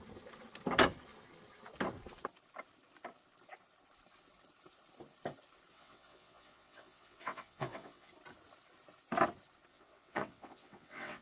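Scattered wooden knocks and clatters as boards are handled and set down on a plank walkway, the loudest about half a second in and again near the end. A faint, high, steady insect call runs underneath.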